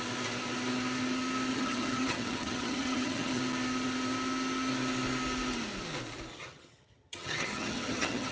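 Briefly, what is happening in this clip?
Electric mixer grinder with a stainless steel jar blending raw chicken with egg white.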